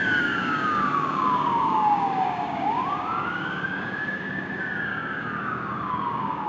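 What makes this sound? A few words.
siren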